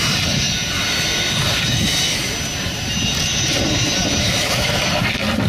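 Steady drone of an aircraft engine running at a distance, over a low rumble of wind.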